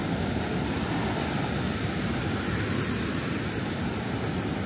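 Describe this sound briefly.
Loud ocean surf breaking on a sand beach: a steady, even rushing wash of waves.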